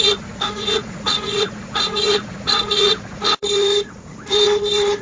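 Stepcraft CNC router carving an inlay pocket in a wooden cutting board: the axis stepper motors whine at one pitch in short bursts, about two a second, as the gantry moves and stops, over the steady hum of the spindle. The sound drops out briefly about two-thirds of the way through.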